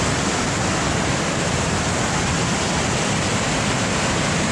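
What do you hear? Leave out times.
Small clear mountain stream tumbling over little cascades: a steady rush of water.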